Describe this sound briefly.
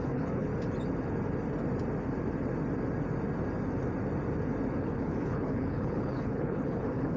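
Airbus A319 cabin noise in flight: the steady rush of the jet engines and airflow heard from a window seat.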